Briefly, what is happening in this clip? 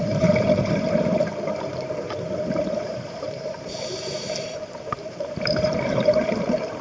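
Scuba diver breathing through a regulator underwater.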